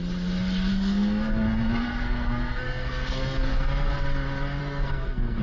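Four-wheel-drive truck engine heard from inside the cab while driving on a gravel track. The engine note climbs over a couple of seconds, holds steady, then drops about five seconds in, over a low rumble.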